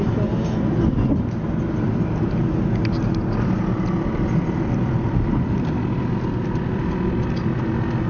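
Steady road and engine noise inside the cabin of a moving car, a low rumble without pauses.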